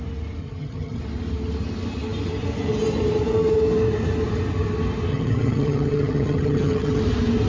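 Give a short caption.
Double-stack intermodal freight cars rolling past on the rails, a steady rumble of wheels and cars that grows louder.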